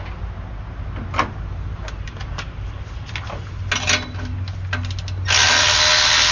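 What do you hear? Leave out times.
Cordless power tool running in long steady stretches.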